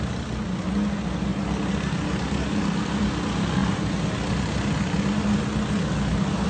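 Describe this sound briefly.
Many racing kart engines running together in an indoor arena: a steady low drone as the field circles the track.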